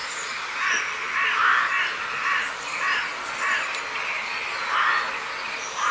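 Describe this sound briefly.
Forest bird ambience.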